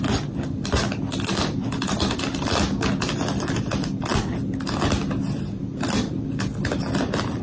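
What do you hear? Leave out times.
Plastic poly mailer bag being pulled and torn open by hand: scattered sharp crackles and clicks of the plastic.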